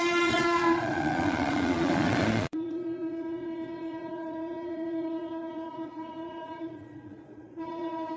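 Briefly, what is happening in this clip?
Indian Railways locomotive horns sounding in long, loud blasts as trains run through at speed.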